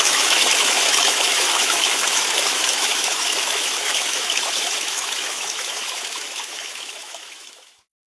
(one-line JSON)
{"date": "2006-09-16 16:30:00", "description": "Dagneux, Ruisseau / Creek Chemin des Irandes.", "latitude": "45.86", "longitude": "5.08", "altitude": "220", "timezone": "Europe/Paris"}